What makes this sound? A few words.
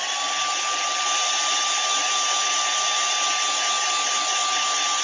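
hair dryer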